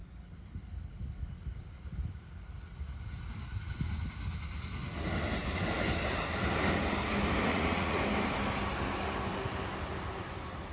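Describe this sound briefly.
A JR 211 series electric commuter train passing along the line.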